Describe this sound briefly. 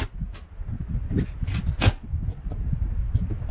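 Flexible solar panel being peeled off a camper van roof: double-sided tape tearing loose in a series of irregular crackles and snaps as the panel bends up, the bending cracking its cells.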